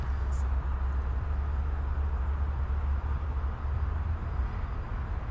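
Steady low rumble of wind buffeting the microphone, with a faint hiss over it and a light click about half a second in.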